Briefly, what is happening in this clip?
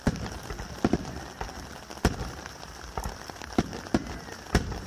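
Fireworks display: aerial shells bursting with sharp bangs.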